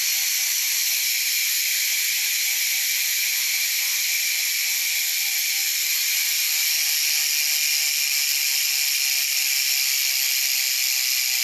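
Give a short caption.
Profile Racing Mini BMX rear hub freewheeling as the wheel is spun: the freehub clicks so fast it makes a cricket-like buzz.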